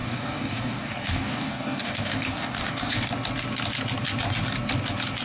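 Typing on a computer keyboard: a single key click about half a second in, then a quick run of key clicks from about one and a half seconds in that stops shortly before the end.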